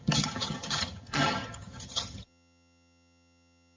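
Stack of paper one-dollar bills handled and gathered by hand, with two sharp knocks, the second louder, about a third of a second and one and a half seconds in. The sound then cuts out to dead silence a little under halfway through.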